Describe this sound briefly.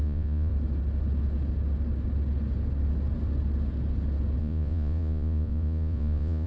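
Steady low rumble of a car cruising at motorway speed, heard from inside the cabin: tyre roar and engine noise.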